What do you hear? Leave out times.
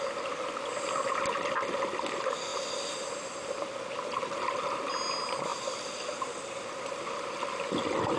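Underwater sound of scuba divers breathing through regulators: gurgling exhaust bubbles over a steady hum.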